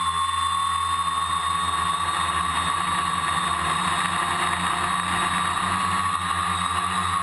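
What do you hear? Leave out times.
Multirotor drone's electric motors and propellers, heard from its onboard camera.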